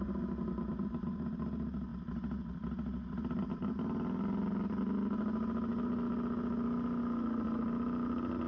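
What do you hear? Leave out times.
Can-Am Renegade ATV engine running under load through deep muddy water, its note rising and falling with the throttle.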